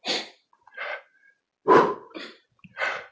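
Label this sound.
breathing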